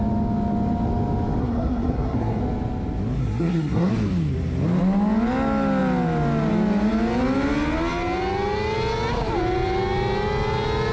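Suzuki GSX-R 750's inline-four engine heard from the bike itself: the revs hold steady, then fall and rise twice as the throttle is rolled off and on, climb steadily, drop sharply at a gear change about nine seconds in, and climb again.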